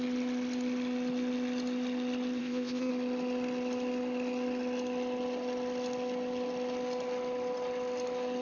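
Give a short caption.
Small electric motor of a hobby robotic car-washer model running steadily with a constant hum.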